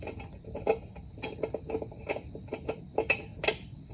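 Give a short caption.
Irregular light clicks and ticks of screws being handled and threaded by hand back into the rear brake drum cover of a small Yamaha 50 ATV.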